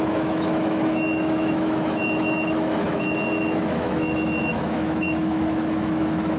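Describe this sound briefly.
2019 Kubota SVL75-2 compact track loader's four-cylinder diesel running steadily at high throttle while the machine drives and works its loader arms.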